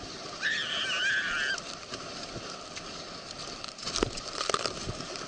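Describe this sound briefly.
Water rushing and spraying around a towed inflatable tube as it skips across a motorboat's wake.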